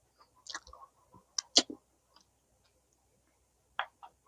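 Close-miked eating of barbecued pork baby back ribs: scattered wet chewing and lip-smacking clicks, with the loudest smack a little under two seconds in.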